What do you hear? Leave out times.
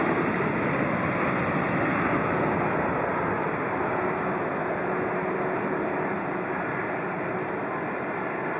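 Boeing 737-700 Business Jet's CFM56-7 turbofans at takeoff power during the takeoff roll.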